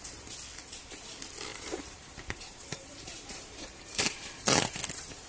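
Blister packaging of a DDR2 RAM module being pressed and pried open by hand: faint crinkling, with a few louder crackles in the second half as the module is pushed out.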